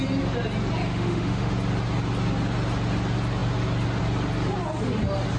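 Steady, loud low machine hum, an unchanging drone like a running motor, with faint voices over it.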